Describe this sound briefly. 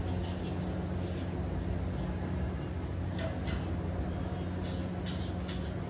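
Automatic fried rice machine running over a gas burner, a steady low hum.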